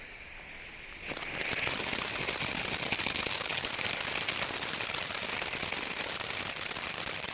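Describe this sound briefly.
Three Lemon Spider firework fountains spraying sparks.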